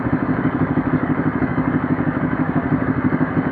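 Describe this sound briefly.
CFMoto 400NK motorcycle's parallel-twin engine idling steadily while stopped.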